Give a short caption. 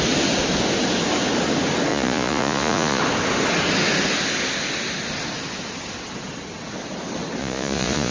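Sea surf breaking and washing up a sandy beach, rising and falling in slow surges.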